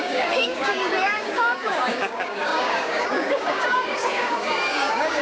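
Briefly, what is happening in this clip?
Many overlapping voices chattering in a busy, crowded dining room, with no one voice standing out, at a steady level throughout.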